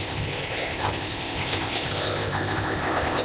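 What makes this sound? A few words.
truck engine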